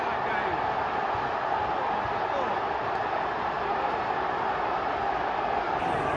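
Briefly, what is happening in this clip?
Football stadium crowd roaring as a late goal goes in.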